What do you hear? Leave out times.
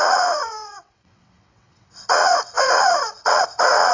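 Squeezie rubber chicken toy squawking as it is squeezed over and over.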